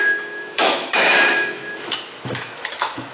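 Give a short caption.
A hammer striking a metal drift held on a brake rotor's Phillips-head retaining screw: about six firm blows with a ringing metallic clank.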